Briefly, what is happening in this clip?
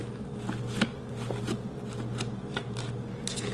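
Hands kneading and squeezing thick slime, giving many small irregular crackles and pops, over a steady low hum.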